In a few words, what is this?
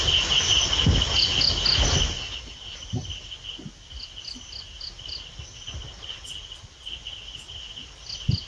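cricket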